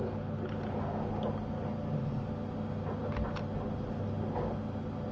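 Steady low hum and hiss of background room noise, with a few faint short clicks.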